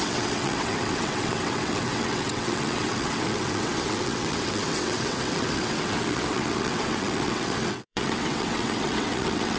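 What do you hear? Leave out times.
Rice mill hulling palay, running steadily: a loud, even engine-driven machine din.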